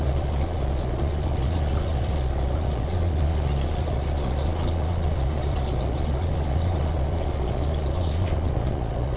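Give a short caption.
Washing machine running with a steady low drone, layered with the even rush of running shower water and rain.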